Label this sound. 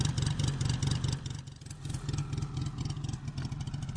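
model aircraft engine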